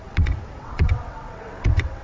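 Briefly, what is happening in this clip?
Computer keyboard being typed on.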